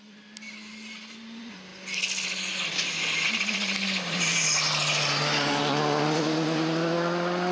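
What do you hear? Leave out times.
Two R5-class rally cars' turbocharged four-cylinder engines at full throttle, one after the other. The first revs up with its engine pitch climbing through the gears and cuts off abruptly.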